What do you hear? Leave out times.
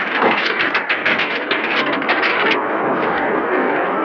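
Wind blowing steadily.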